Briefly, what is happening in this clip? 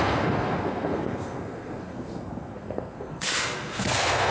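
Firework shells fired from ground mortar racks: four sudden loud bangs.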